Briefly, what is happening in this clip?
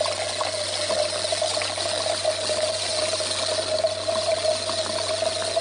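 Wine poured from a bottle into a glass.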